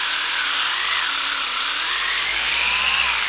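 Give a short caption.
Power sander running continuously against body filler. Its whine repeatedly dips in pitch and comes back up as it is pressed into the panel and eased off.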